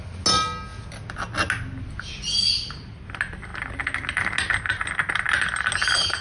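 A sharp metal clink that rings briefly about half a second in. Then a dense run of small metallic clicks and scraping as the brass sev press's screw top is fitted and turned on its threads.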